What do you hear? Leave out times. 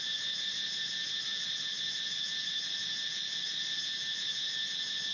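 Cicadas singing in a steady, unbroken high buzz that holds its pitch throughout.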